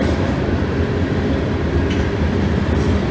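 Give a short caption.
Covered hopper freight cars rolling past, their steel wheels running steadily on the rails.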